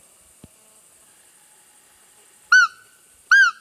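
Two sharp, loud squeaks on a roe deer call, about a second apart near the end, each a short bent peep. The call imitates a roe doe's squeak to lure a buck during the rut.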